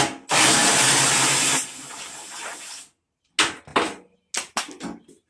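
Cordless drill with a socket extension running to back out a bolt under the mower's plastic fender: a loud steady whir for over a second, then running on more quietly for about another second. A few short sharp clicks and knocks from handling the tool and parts follow.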